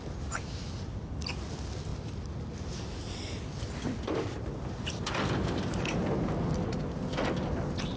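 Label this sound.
keys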